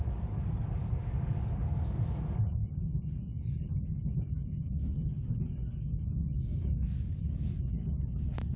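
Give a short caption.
Steady low rumble of an ITX-Saemaeul electric train running along the track, heard from inside the carriage.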